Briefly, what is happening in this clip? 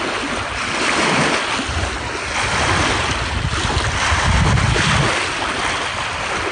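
Small lake waves washing onto a sandy shore.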